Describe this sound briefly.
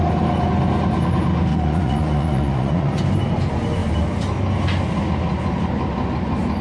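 Inside a NABI 40-SFW transit bus under way.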